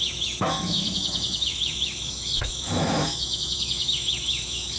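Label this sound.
tractor engine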